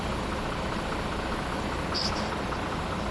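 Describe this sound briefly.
Steady city road traffic at a junction, a continuous low rumble of idling and passing cars and vans.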